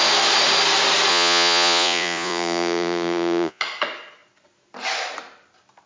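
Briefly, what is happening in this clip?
Trim router running steadily with a high whine.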